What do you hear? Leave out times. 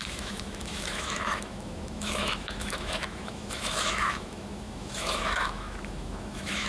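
Silicone spatula stirring diced strawberries with granulated sugar in a glass bowl.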